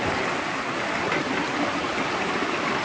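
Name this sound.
stream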